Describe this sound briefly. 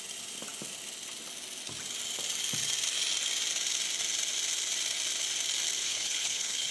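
K'nex motor and plastic gear train driving the chain of a home-built camera dolly, running steadily at slow speed.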